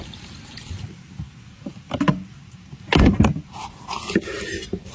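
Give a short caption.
Quick succession of food-preparation handling sounds.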